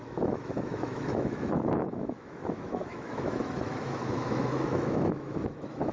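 Wind buffeting the microphone in irregular gusts on a moving motorcycle taxi, with the motorcycle's small engine running steadily underneath.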